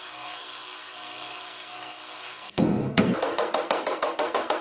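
A disc sander runs steadily, then about three seconds in it gives way to quick, even hammer taps, about five a second, driving a steel pipe into a hole in a beech wood block.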